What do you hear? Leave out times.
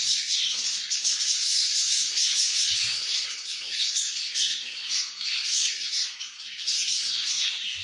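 Budgerigars calling: near-continuous raspy chirping and squawking, made of rapid short notes, with a few brief dips.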